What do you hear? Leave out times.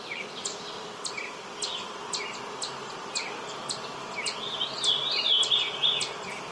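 Outdoor birdsong.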